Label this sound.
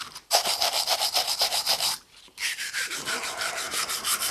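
wire brush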